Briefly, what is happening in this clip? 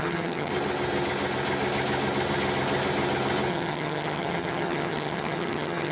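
A farm vehicle's engine running steadily at an even speed.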